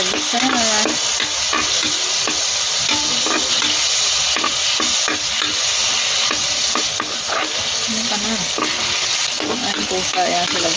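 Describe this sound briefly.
Garlic frying in hot oil in a pan, a steady sizzle, with a utensil clicking and scraping against the pan many times as it is stirred.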